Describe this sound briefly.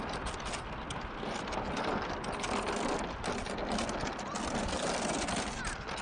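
Wind and handling noise on a handheld phone microphone: a steady rush with irregular crackling clicks throughout.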